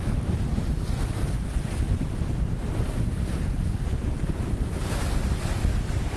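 Wind buffeting the microphone with a continuous low rumble, over the rushing and splashing of a sailboat's bow wave as the hull cuts through the water.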